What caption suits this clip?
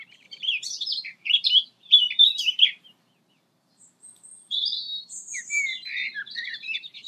Soundscapes > Nature
An recording from RSPB Langford Lowfields. Edited using RX11.